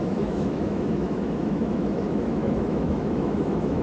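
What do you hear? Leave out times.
Meitetsu commuter train slowing into a station, heard from inside: a steady low rumble of the running gear and brakes.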